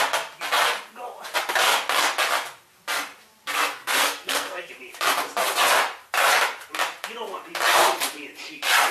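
Duct tape being pulled off the roll and wound around a towel-wrapped foot, in a series of loud rips of roughly half a second to a second each, about one a second with short pauses between.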